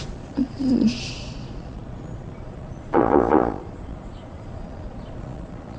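A person crying quietly: a sharp sniff, a shaky breath about half a second in, then a short sob of three or four catches about two and a half seconds in.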